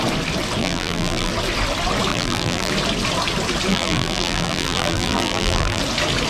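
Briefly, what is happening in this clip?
Water from a tiered indoor decorative fountain spilling over its bowls and splashing steadily into the basin below.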